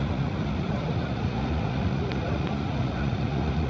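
R46 subway train running through a tunnel: a steady low rumble of wheels on the track, with two faint clicks a little past halfway.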